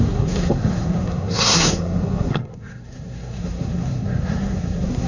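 Car engine idling, heard from inside the cabin as a steady low hum. A short hissing burst comes about one and a half seconds in, and a sharp click follows a second later.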